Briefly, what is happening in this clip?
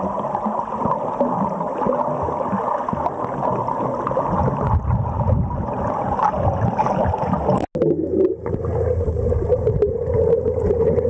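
Muffled rushing and gurgling of water picked up by an underwater camera as a swimmer strokes overhead.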